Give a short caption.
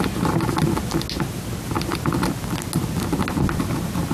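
Dwarf hamster gnawing a shelled peanut: a rapid, irregular run of small crunching clicks.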